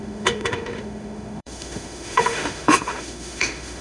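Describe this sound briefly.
Stainless steel pot and lid clinking as the lid is handled and the stew in the pot is stirred.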